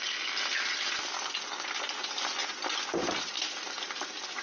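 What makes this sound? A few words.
frying food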